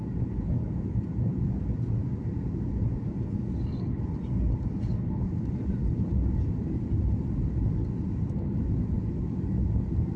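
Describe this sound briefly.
Airliner cabin noise during descent: the steady low rumble of the jet engines and airflow heard from inside the passenger cabin.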